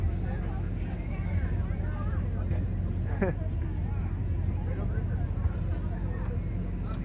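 Background chatter of many people talking at once, over a steady low engine hum. One voice stands out briefly about three and a half seconds in.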